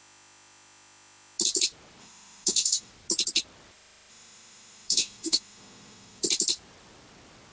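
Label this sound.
computer mouse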